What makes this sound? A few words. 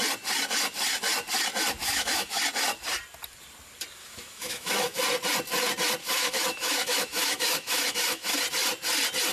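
saw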